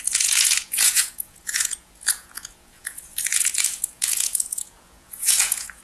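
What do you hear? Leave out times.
Dried glossy coating on a lightweight-clay popsicle crackling and crunching as hands squeeze and break it, in many short bursts with brief pauses between them. The soft, foamy clay underneath is torn and pulled apart as the shell breaks up.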